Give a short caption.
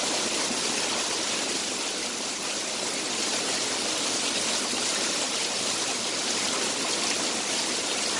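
Heavy rain from a summer thunderstorm falling steadily, an even hiss that holds at one level throughout.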